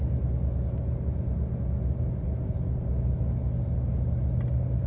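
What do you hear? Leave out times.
Airliner cabin noise during descent: a steady rushing drone with a faint high, steady whine.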